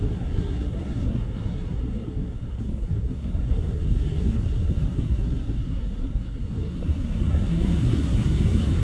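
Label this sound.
wind noise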